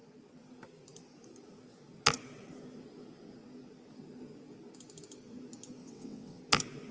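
Computer keyboard and mouse clicks: scattered light taps, with two louder, sharper clicks, one about two seconds in and one near the end, over a faint steady hum.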